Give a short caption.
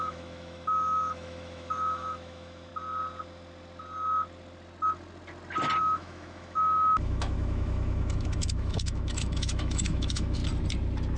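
A vehicle's engine running steadily.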